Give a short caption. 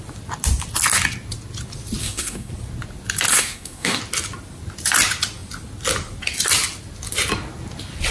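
Hands handling thin plastic cups and packaging, with irregular crinkling and tearing crackles and a few louder snaps, as slime and squishy toys are pressed and dropped into a glass tray.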